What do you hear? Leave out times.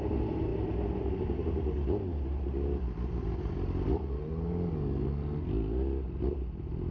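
Motorcycle engine running loud at low road speed. Its pitch rises and falls several times as the throttle is opened and closed.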